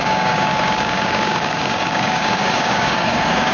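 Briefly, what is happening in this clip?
Eurocopter AS 365 Dauphin helicopter running on the pad with rotors turning: a steady rush from its twin turboshaft engines and rotors, with a high turbine whine.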